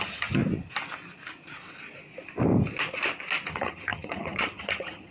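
A sheet of colour paper handled and folded by hand on a table: scattered light crackles and taps of the paper, busier in the second half, with a couple of soft thumps.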